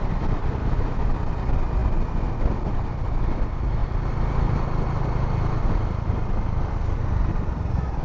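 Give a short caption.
A Bajaj Dominar 400 motorcycle being ridden on the road, its single-cylinder engine running steadily under a constant rush of wind noise on the microphone.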